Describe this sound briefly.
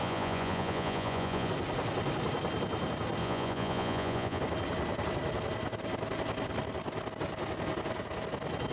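Military helicopter running steadily: a rapid, dense rotor beat with a constant high turbine whine, at close range.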